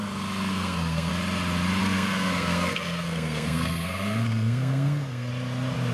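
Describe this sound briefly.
Off-road race cars' engines revving hard on a dirt track, rising and falling in pitch with each throttle change and gear shift.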